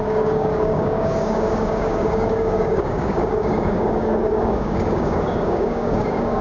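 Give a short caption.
Interior of a Škoda 14 Tr trolleybus on the move: the electric traction drive gives a steady whine over the rolling noise and rattle of the body.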